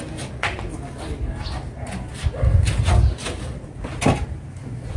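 Concrete hollow blocks knocking as they are handled and set down, with three sharp knocks: one about half a second in, the loudest a little past four seconds, and another near the end. A low rumble runs in the middle.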